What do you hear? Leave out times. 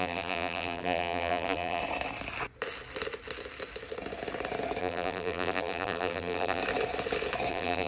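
Stick-welding arc of an E6010 3/32-inch electrode at about 70 amps, crackling steadily while laying a root pass on steel pipe.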